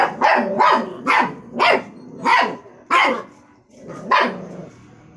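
Puppies barking during a play-fight over a food bowl: a quick run of about seven sharp, high barks, then one more after a short pause.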